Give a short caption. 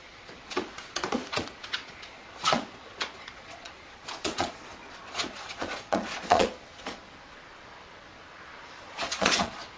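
A pumi and a standard schnauzer play-wrestling on wooden floorboards: their claws and paws click, scrabble and knock on the wood in scattered, irregular clusters.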